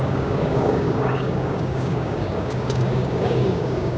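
A steady, low mechanical hum, like an engine running, with no change in pitch.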